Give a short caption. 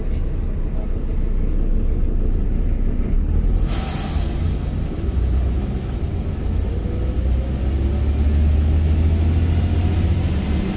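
Inside a moving LiAZ-5292.22 low-floor city bus: a heavy, steady rumble of the engine and road.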